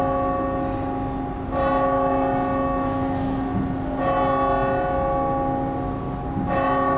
Recorded the Bells from the Minster of Ulm
Ulm, Germany, 16 November 2012, ~22:00